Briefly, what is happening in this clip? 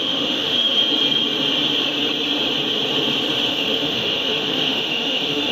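Autorack freight cars rolling past: a steady rumble of wheels on rail with a steady high-pitched hiss over it.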